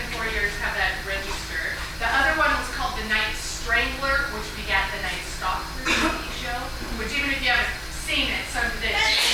Yesler Way, Seattle, WA, USA - Old Department Store (Underground Tour 1)
Ruins of Dept. Store (south-east corner of space). Sound from water within a five-inch pipe and pump, leading upward into existing business, becomes apparent as tour group leaves. "Bill Speidel's Underground Tour" with tour guide Patti A. Stereo mic (Audio-Technica, AT-822), recorded via Sony MD (MZ-NF810).